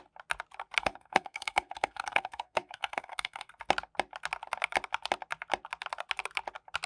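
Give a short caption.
Continuous typing on a Rakk Lam-Ang Pro mechanical keyboard with lubed Durock L7 linear switches and Durock plate-mount stabilizers.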